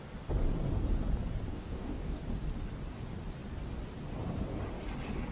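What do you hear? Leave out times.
Steady rain with rolling thunder.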